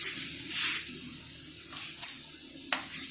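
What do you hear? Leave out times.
Hands handling a wooden monitor stand and working a hex key in its bolt: scattered small clicks and taps with brief rubbing swishes.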